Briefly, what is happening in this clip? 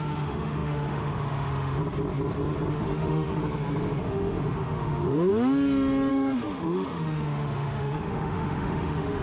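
Arctic Cat M8 snowmobile's 800cc two-stroke twin engine running under way at a steady pitch, with three bursts of throttle where the revs climb, hold and fall back.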